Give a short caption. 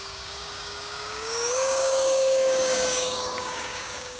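A scratch-built RC jet's 70 mm electric ducted fan whines steadily.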